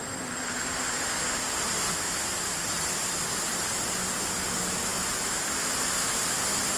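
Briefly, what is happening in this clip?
The four EMAX MT2204 2300KV brushless motors and 5-inch propellers of a 250-size racing quadcopter whining under a steady hiss, heard from the onboard camera.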